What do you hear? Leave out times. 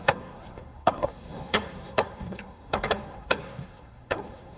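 Wrench clicking and clinking on a GMT400 truck's front ball joint stud nut as it is worked loose.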